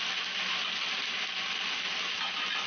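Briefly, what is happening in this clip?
Freshly washed, wet chirraku leaves sizzling steadily in hot oil in a metal pan as they are stirred, with scattered metallic clinks.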